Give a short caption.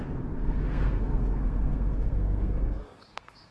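Engine and road noise inside a Ford Mustang's cabin while driving: a loud, steady low drone.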